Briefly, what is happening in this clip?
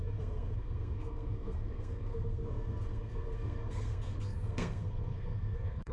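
Steady low rumble and hum of a TGV Duplex high-speed train running at speed, heard from inside the train, with a few brief high chirps.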